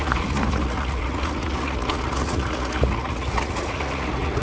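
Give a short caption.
Mountain bike riding on a dirt trail: wind buffets the microphone with a steady low rumble, and the tyres and the bike's parts make many small scattered clicks and rattles.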